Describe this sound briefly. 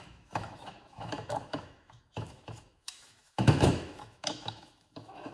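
Groove-joint pliers working on a cordless leaf blower's fan hub, with the red plastic blower housing shifted and knocked about on the table: irregular clacks and rubbing with a few louder thumps.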